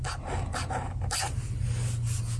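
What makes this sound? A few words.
fountain pen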